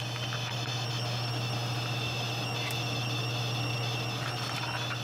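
Corsair AX1200 power supply's coil whine under load: a steady high-pitched whine of several close tones over a steady low hum, with a few faint clicks. The whine is a defect in this unit.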